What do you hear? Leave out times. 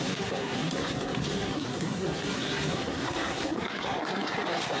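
Microfibre wash mitt wiping soapy shampoo over wet car paint during a hand wash, a steady wet rubbing hiss with many small clicks of water and suds.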